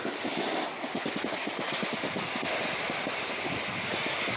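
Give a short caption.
Sliding over hard-packed snow.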